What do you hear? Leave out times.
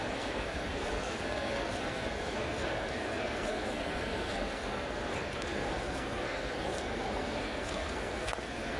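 Steady murmur of a baseball stadium crowd.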